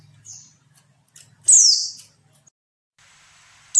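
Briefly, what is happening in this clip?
White-eye (pleci) calls.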